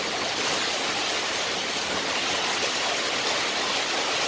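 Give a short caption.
Steady rain falling in a thunderstorm, an even hiss.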